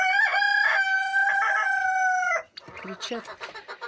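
A domestic fowl giving one long, steady high call of about two and a half seconds, followed by a few short falling calls near the end.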